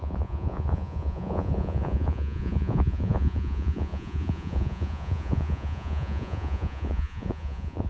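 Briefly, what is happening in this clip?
Wind buffeting the microphone: a continuous low rumble with irregular gusty flutters.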